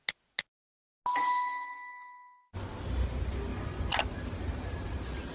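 A quick run of short typing clicks, about six a second, as a title is spelled out, then a single bell-like ding chime that fades over about a second. After that, a steady outdoor background with a low rumble, broken by a sharp double click near the middle.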